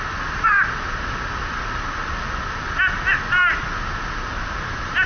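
A bird giving short, harsh caws: one call about half a second in, three in quick succession around the middle, and another quick run near the end.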